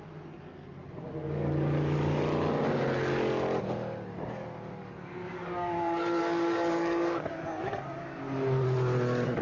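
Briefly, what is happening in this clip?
Sports racing cars passing one after another at racing speed, in about seven loud passes with quieter gaps between. The engine note steps up and down in pitch as the drivers shift gears.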